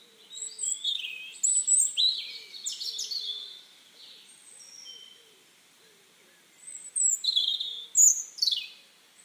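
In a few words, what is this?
bird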